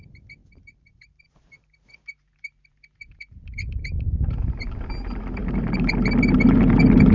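Quick, light, high-pitched ticking at about four to five a second, then from about halfway through the low rumble of an approaching train on the tracks, growing steadily louder.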